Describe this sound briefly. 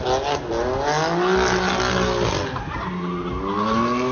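BMW M3 doing a burnout: its engine is revved up and down again and again while the spinning rear tyres screech.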